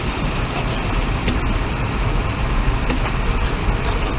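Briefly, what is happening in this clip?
Steady in-cabin running noise of a Toyota Aygo driving on a wet road: engine and tyre noise, heaviest in the low end, without let-up.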